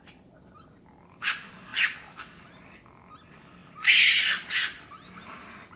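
Raccoon calling: two short harsh calls about one and a half seconds in, then a longer, louder one about four seconds in.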